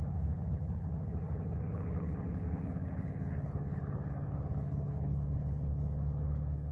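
Light single-engine propeller aircraft, likely a Cessna 140, flying overhead after takeoff: a steady engine and propeller drone with a low, even pulsing.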